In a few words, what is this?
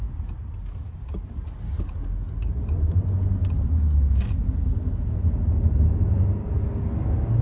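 car interior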